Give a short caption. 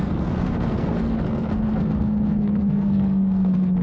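Chevrolet Corvette C8 Stingray's 6.2-litre V8 through a Corsa Xtreme exhaust. It runs steadily.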